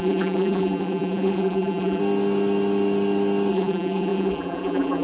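Steady mains hum from the bench power supply driving the IMU heater at about 5 amps. It cuts off suddenly about four and a half seconds in, as the temperature controller switches the heater off on reaching its set point.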